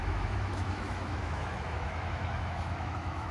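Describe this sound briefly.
Shallow creek water running steadily over stones, with a low rumble of wind on the microphone.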